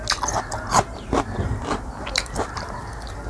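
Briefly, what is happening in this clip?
Close-miked eating sounds of a person chewing a hand-eaten meal of dhido and meat. Irregular wet lip smacks and clicks run throughout.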